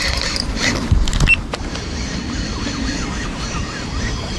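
Handling noise from a spinning rod and reel while a hooked fish is played, with a short loud burst of knocks about a second in.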